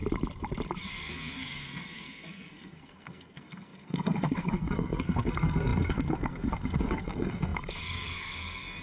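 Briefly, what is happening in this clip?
A scuba diver breathing through a regulator underwater: a short hiss on each inhalation.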